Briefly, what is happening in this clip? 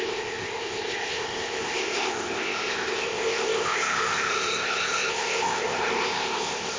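600 micro sprint race cars running at full racing speed, their 600cc motorcycle engines revving high. Several engines overlap, each rising and falling in pitch again and again as the cars accelerate and lift around the laps.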